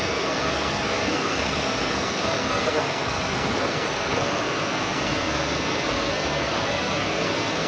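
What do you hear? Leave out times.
Milling machine running steadily while cutting teeth in a steel bevel gear blank on a dividing head, with a constant wash of noise from the machine and the cutting fluid splashing over the work.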